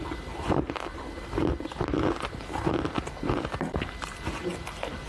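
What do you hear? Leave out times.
A person biting and chewing mouthfuls of crushed ice close to a clip-on microphone: a quick, irregular run of sharp crunches.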